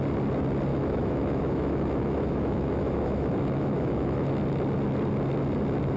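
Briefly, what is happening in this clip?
1940 Waco open-cockpit biplane's radial engine and propeller running steadily in cruise flight, with wind rushing over the wing-mounted microphone.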